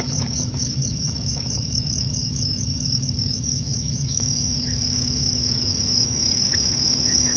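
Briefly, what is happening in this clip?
Many crickets chirping in a steady, high-pitched chorus.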